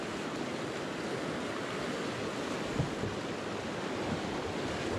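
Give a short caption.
Whitewater rushing and splashing around a small inflatable raft drifting through a rapid: a loud, steady churning of water.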